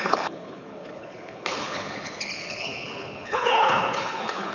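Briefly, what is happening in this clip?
Badminton rally: sharp racket strikes on the shuttlecock and quick footfalls.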